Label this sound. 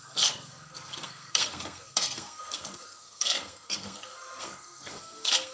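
spoon in pan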